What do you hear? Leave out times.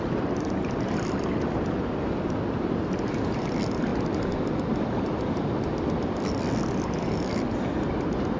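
Steady rushing of river water pouring from a dam's outflow, an even, unbroken noise.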